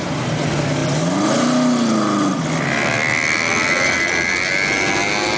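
De Tomaso Pantera race car's Ford V8 revved once at low speed: the pitch rises for about two seconds, then falls away. From about three seconds in, a steady, higher-pitched engine note carries on.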